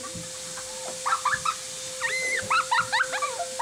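High-pitched squeals from a girl and a woman at play, many short ones in quick succession from about a second in, over a faint steady hum.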